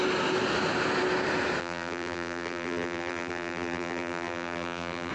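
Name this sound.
road traffic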